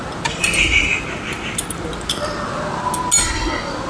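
Near quiet, with a few faint clinks and taps against a steel tiffin box; the clearest comes a little after three seconds in.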